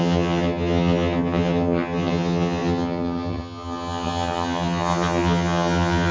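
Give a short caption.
Škoda Fabia slalom car's engine revving hard, its pitch rising and falling with throttle lifts and gear changes as it is thrown through the cones.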